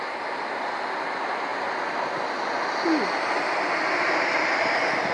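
Steady distant rumble of outdoor background noise, slowly growing louder, with no siren sounding. A short falling call is heard about two and a half seconds in.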